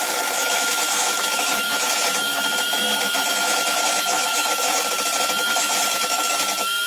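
Electric hand mixer whisking mayonnaise in a stainless steel bowl, its motor running with a steady high whine. Near the end it is switched off and the whine falls away in pitch.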